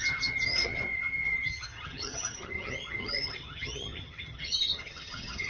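Several caged canaries singing at once: rapid trills and quick rising and falling chirps, with one whistled note held for over a second near the start.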